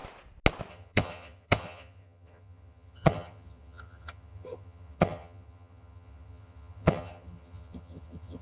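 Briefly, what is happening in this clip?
A shot-timer start beep.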